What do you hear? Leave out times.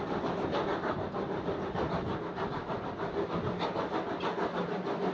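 Steam locomotive 218A working a train, its exhaust beating rapidly over a steady steam hiss.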